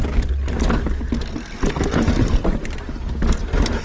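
Transition Spur mountain bike riding through a rock garden: irregular knocks, clunks and rattles as the tyres, chain and frame hit the rocks, over a steady low rumble.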